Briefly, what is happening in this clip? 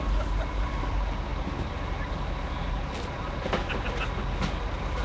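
Heavy vehicle engines running with a steady low rumble.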